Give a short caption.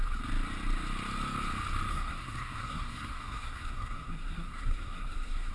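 KTM off-road motorcycle engine running as the bike is ridden over rough, muddy ground, rising and falling with the throttle.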